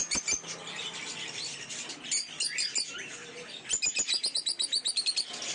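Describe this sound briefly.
A group of caged lovebirds chirping and chattering.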